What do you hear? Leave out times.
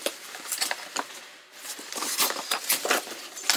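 Scissors cutting open a cardboard shipping box.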